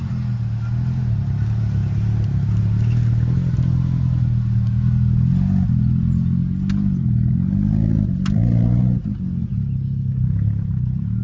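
Suzuki Samurai off-roader's engine working hard through mud, revving up and down again and again as the throttle is blipped.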